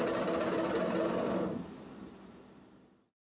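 Metal-spinning lathe running, with a tool pressed against the spinning copper: a fast, even rattling chatter over several steady ringing tones. It fades out from about one and a half seconds in and is gone just before the end.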